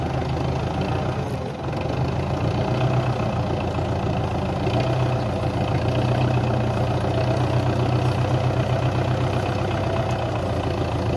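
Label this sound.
tractor engine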